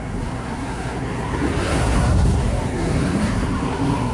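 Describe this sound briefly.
A car passing on the road.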